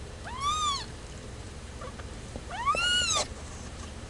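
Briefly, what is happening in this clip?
Two-week-old kittens mewing.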